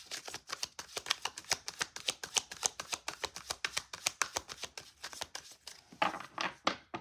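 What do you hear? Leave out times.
Tarot cards being shuffled by hand, a fast patter of card edges clicking and slapping as packets of the deck pass between the hands.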